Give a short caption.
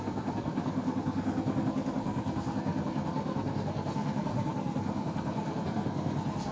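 Baby diaper production machine running at speed: a steady mechanical drone with a rapid, even clatter, its level swelling and easing slightly.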